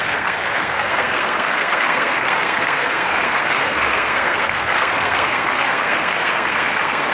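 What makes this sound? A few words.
audience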